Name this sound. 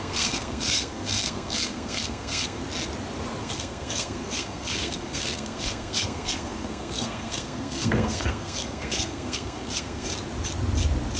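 safety razor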